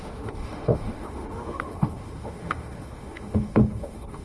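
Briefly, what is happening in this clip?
Scattered light knocks and clicks from someone shifting about and handling gear in an aluminium jon boat.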